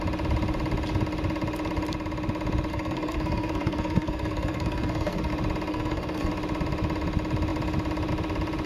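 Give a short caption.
Film projector running.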